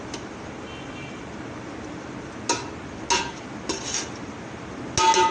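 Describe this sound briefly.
A small bowl knocking against an aluminium pot while scooping boiled rice.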